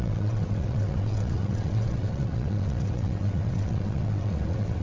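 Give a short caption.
Boeing 737-800's CFM56 turbofan engines at takeoff thrust during the takeoff roll, heard inside the cabin over the wing as a steady, loud, low rumble.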